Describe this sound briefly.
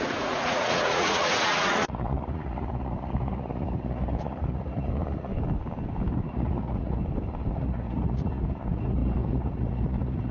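Jet noise from F-35C fighters, each with a single turbofan engine, on carrier landing approach.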